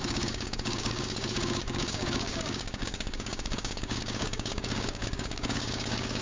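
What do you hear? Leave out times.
Small single-cylinder stationary diesel engine running steadily with an even chugging beat, driving a tubewell water pump through a flat belt.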